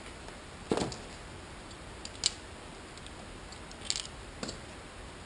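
A few scattered clicks and knocks of hand tools and small parts being handled and set down: a dull knock about half a second in, then three lighter metallic clicks and clinks.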